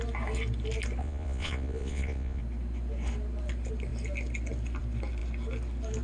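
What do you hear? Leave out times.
A small curly-coated dog eating pork and dried pollack from a ceramic plate: irregular chewing and crunching with sharp clicks, a few louder ones scattered through, over a steady low hum.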